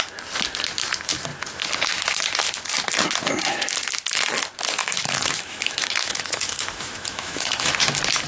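Thin plastic film wrapper of a packaged sandwich crinkling and crackling as it is torn open and peeled off the sandwich, an irregular run of sharp crackles.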